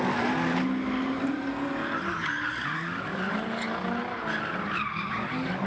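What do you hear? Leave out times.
Drift cars' engines revving up and down over and over as the cars slide sideways, with tyres skidding and squealing.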